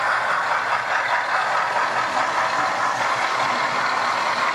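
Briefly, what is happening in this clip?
Model train running along a model railway layout: a steady whirring rattle of its electric motor and small wheels on the track.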